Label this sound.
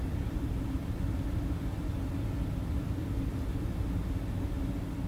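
rumble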